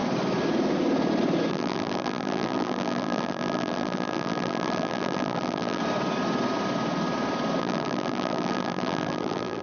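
Helicopter in flight heard from inside the cabin: a steady, dense noise of rotor and engine, with a couple of faint steady whines riding on it.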